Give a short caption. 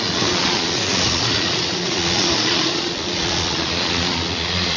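Rail noise of an ICE high-speed train moving away along the track, a steady rush with faint whining tones. After a sudden cut, a blue regional electric multiple unit rolls into the platform.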